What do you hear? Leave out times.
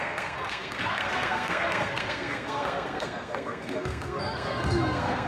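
Basketball bouncing on a hardwood gym floor with sneakers squeaking and players shouting, all echoing in the gymnasium.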